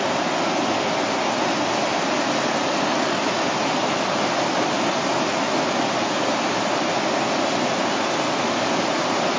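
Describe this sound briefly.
Falls of Dochart, a rocky river cascade, with water rushing steadily over the rocks in an even, unbroken noise.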